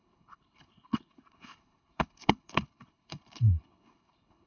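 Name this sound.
rustling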